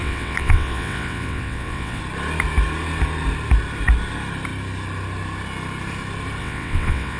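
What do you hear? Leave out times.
ATV engine running as the quad rides a rough trail, its pitch rising and falling with the throttle.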